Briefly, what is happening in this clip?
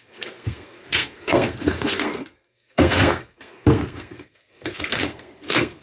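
Camper wall paneling and wooden framing being torn out by hand: irregular knocks, cracks and scraping, with short pauses between pulls.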